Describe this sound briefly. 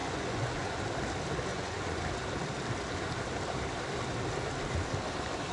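Steady rush of flowing stream water, an even noise without breaks.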